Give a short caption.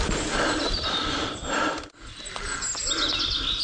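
Mountain bike rolling down a damp dirt trail: tyre and bike noise with a couple of sharp clicks.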